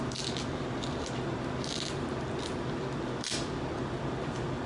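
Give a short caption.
Cooked snow crab leg shells cracking as they are snapped apart by hand.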